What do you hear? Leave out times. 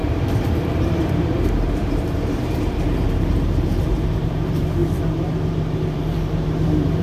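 Mercedes-Benz Citaro C2 Hybrid city bus standing at a stop with its engine idling: a steady low hum with a constant drone that drops out briefly a couple of times.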